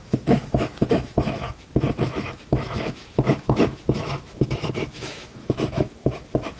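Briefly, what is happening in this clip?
Pencil writing on brown paper: quick, irregular scratching strokes as letters are written.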